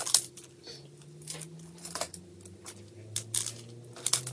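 Plastic magnetic building tiles clicking and clacking together as they are picked up, handled and snapped into place on a tile structure: a run of short, irregular clicks.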